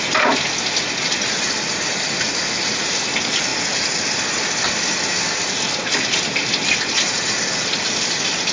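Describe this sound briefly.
Kitchen sink sounds.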